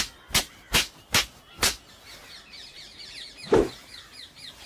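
A run of evenly spaced thumps, about two a second, that stops about two seconds in; then faint bird chirping, with one short louder sound near four seconds.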